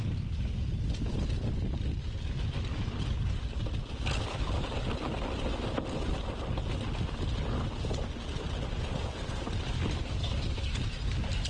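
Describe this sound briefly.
Wind rumbling on a chest-mounted camera microphone during a mountain-bike ride, with tyre noise and scattered knocks and rattles from the bike on rough trail.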